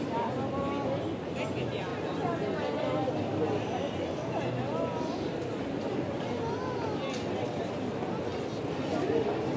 Charleroi, Belgique - Winter games
On a completely renewed square, there's a rink. Recording of the young people playing. After I made a walk into the shopping mall. Santa Claus is doing selfies with babies.